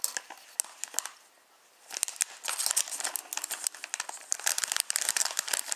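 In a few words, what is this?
plastic bag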